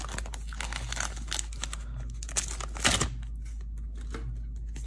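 Foil booster-pack wrapper of a Magic: The Gathering pack crinkling and crackling as it is torn and peeled off the cards, in scattered bursts with one louder crackle about three seconds in.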